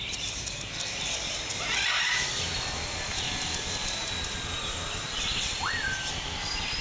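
A parrot gives one short harsh squawk about two seconds in, then a single whistle that rises and levels off about five and a half seconds in.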